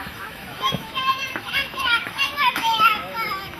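Children's voices calling out in a run of short, high-pitched calls starting about half a second in, with a single thump a little after the first call.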